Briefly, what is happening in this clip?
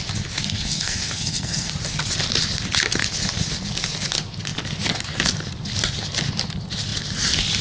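Disposable gloves being pulled on over the hands, the thin rubber stretching, rustling and snapping in scattered sharp clicks.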